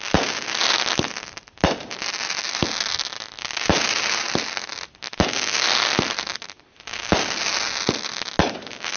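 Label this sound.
firework cake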